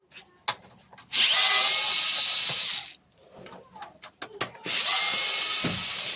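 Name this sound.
electric screwdriver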